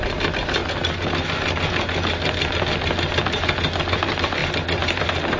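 Boat's anchor windlass running on the anchor chain: a steady low motor hum under a rapid clatter of chain links.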